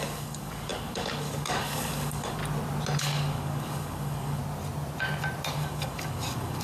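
A few light metal clinks and knocks from a 2017 Kawasaki KX450 engine's cylinder being worked back and forth and lifted off the piston by hand. A steady low hum runs underneath.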